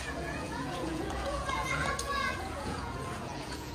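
Small children playing and calling out over the chatter of a seated crowd of adults.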